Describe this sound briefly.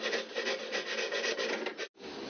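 Plywood being scraped in rapid, even strokes.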